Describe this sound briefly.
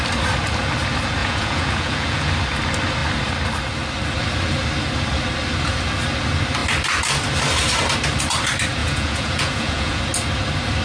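Kitchen food-preparation sounds over a steady low hum: scattered sharp clicks and clatter of a knife, utensils and a tin can being handled.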